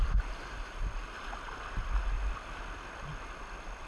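Whitewater rushing around a kayak running a rapid, with the splash of paddle strokes. Low thumps and rumble on the camera's microphone come through it, the loudest about half a second in.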